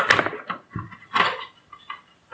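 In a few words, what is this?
handling noise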